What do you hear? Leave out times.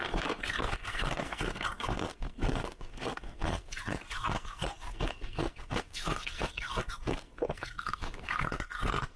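Hard ice being bitten and chewed: a continuous run of sharp, crackling crunches.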